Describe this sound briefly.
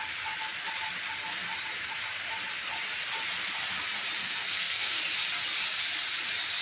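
HO scale Bachmann model trains rolling on their track: a steady rolling hiss and motor hum.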